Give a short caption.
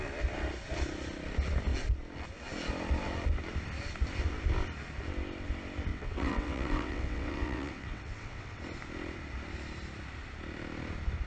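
Dirt bike engine revving up and down as the bike is ridden hard over rough ground, heard from a camera mounted on the bike.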